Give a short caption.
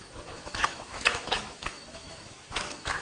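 Close-miked eating with the bare hand: fingers mixing and scooping egg biryani on a banana leaf, with chewing and wet mouth sounds, as irregular short crackles, rustles and smacks.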